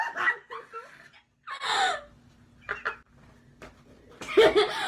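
Girls squealing and laughing in about four short bursts, the longest and loudest near the end, as a plate of whipped cream is pushed into one girl's face.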